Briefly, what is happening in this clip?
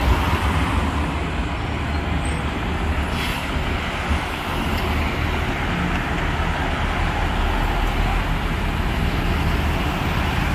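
Street traffic: engines of vehicles waiting and cars driving past close by, a steady low rumble.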